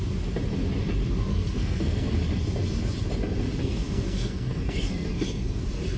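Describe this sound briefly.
Loaded coal train's hopper cars rolling steadily past a grade crossing: a continuous low rumble of steel wheels on rail, with brief high-pitched screeches now and then.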